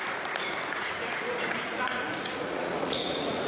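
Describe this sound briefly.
Épée fencers' footwork on the piste in a large sports hall: scattered stamps and knocks with a few brief high squeaks, over a steady murmur of voices.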